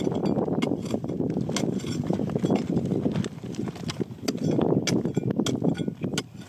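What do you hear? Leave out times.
A hand-held metal digging bar striking and prying into stony ground.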